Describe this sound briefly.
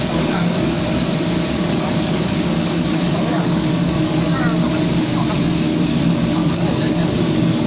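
EPE foam sheet extrusion line running: a steady machine hum and rush with a few held tones, unchanging throughout.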